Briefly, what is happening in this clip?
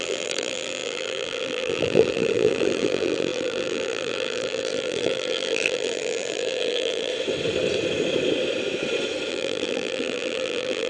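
Underwater sound of a 4-inch venturi dredge's suction nozzle drawing in black iron sand (magnetite): a steady rushing, gritty noise with small crackles.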